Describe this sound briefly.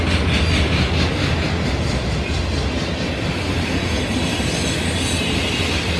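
Norfolk Southern freight train passing.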